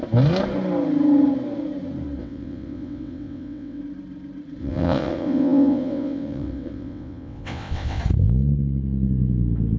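2013 Hyundai Genesis Coupe 3.8's V6 on its stock exhaust, idling and blipped twice in quick succession near the start, then revved again about four and a half seconds in, each rev falling back to idle. Near the end, another Genesis Coupe 3.8 engine is cranked, catches, and settles into a steady idle.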